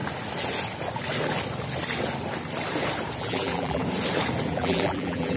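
Steady rush of floodwater flowing over the ground.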